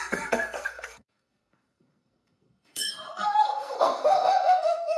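People laughing and talking, in two bursts: a short one at the start and a longer, louder one from about two and a half seconds in, with a second and a half of silence between them.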